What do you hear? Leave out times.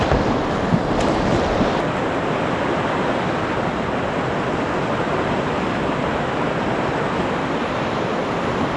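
Rushing white water of a river rapid: a steady, loud wash of water pouring over rocks.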